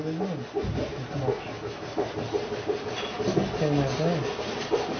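Dry rubbing and scraping on thin bent wooden staves for a setar bowl as they are handled and worked by hand.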